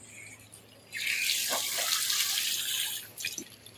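Water from a garden hose splashing into a small inflatable paddling pool, faint at first, then a louder rush of splashing for about two seconds in the middle before it drops back.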